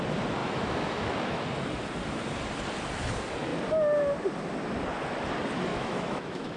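Rushing mountain creek: a steady roar of white water flowing over rocks beneath a footbridge. About three and a half seconds in, a woman gives a short 'ooh'.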